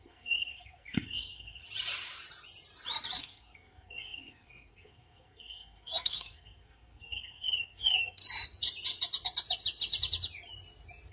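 Birds chirping faintly in the background: scattered short chirps and a few sliding whistled notes, then a rapid trill of repeated notes near the end.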